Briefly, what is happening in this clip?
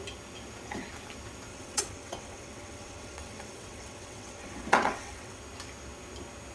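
Scattered clicks and knocks of plastic toys being handled on a baby's exersaucer tray.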